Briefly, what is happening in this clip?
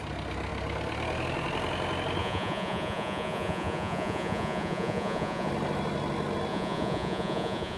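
Massey Ferguson tractor's diesel engine running and working a front loader, scooping and carrying a bucket of muck.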